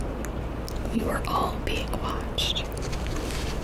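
A woman whispering softly close to the microphone, with a couple of small mouth clicks.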